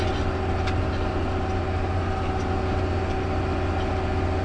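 Farm tractor's diesel engine running steadily under load, heard from inside the cab: a constant low hum with a steady drone over it.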